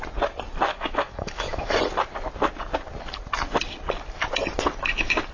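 Close-miked mouth sounds of someone slurping and chewing saucy enoki mushrooms: a quick, irregular run of wet slurps, smacks and clicks.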